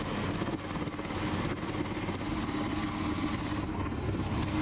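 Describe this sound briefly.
Homemade jaw crusher running and crushing chunks of concrete.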